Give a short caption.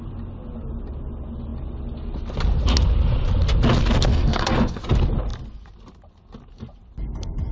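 Vehicle noise from inside a car: a steady low engine and road rumble.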